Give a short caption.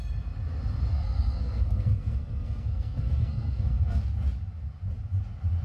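Tram running along the line.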